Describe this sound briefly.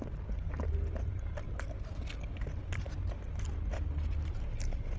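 Close-miked chewing and wet mouth sounds of a person eating rice and dal by hand, a constant run of small smacking clicks.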